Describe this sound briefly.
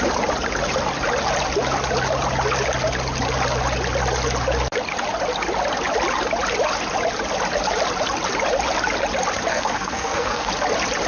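Water running and trickling into aquarium tanks, a steady splashing hiss.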